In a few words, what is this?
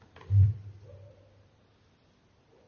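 dove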